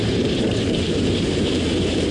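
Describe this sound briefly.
Yamaha Ténéré 700's parallel-twin engine running continuously while riding off-road, its note rising and falling with the throttle, with a few scattered knocks from the bike over the rough track.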